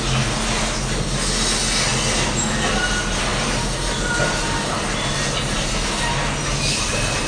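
Steady indoor background hum with a hiss, holding an even level throughout, with a few faint brief tones above it.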